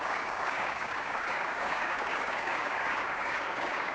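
Steady applause from the members of a parliamentary assembly in a large chamber, a dense even clapping that holds at one level.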